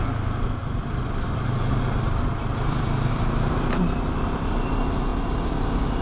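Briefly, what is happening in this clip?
CF Moto NK 400's parallel-twin engine through its stock exhaust while riding at moderate road speed, its pitch climbing and dropping again and again as the bike accelerates, shifts and eases off.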